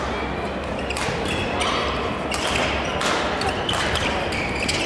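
Badminton rally: racket strings strike the shuttlecock several times, with sharp hits roughly a second apart. Players' footsteps land on the court between the hits, all echoing in a large hall.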